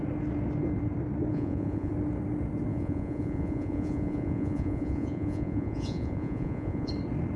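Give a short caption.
Steady mechanical hum with a constant low tone, from the pool's filter pump running to draw water through the vacuum hose. A few brief high chirps sound over it.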